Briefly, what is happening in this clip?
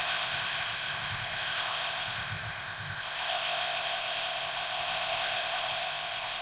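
Motorcycle on the move, heard as a steady mechanical rattle and hiss with little low rumble.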